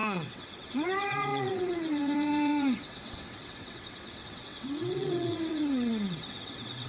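Two cats, an orange cat and a grey tabby, yowling at each other in a face-off: long, drawn-out wavering howls that rise and then sag in pitch, three of them with pauses between. These are the threat calls of cats squaring up to fight.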